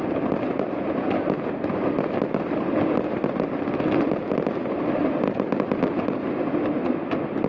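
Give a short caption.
Fireworks display going off without pause.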